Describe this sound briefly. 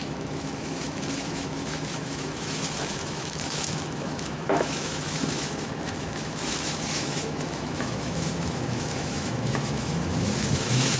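Plastic-gloved hands pressing grated beetroot into a baking dish and spreading mayonnaise over it: soft squishing and crinkling over a low steady hum. Three short sharp clicks.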